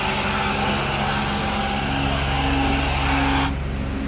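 Carpet-cleaning extraction wand drawn across carpet: a steady hiss of spray and suction over the running hum of the cleaning machine. The hiss cuts out briefly near the end, between strokes, while the machine keeps running.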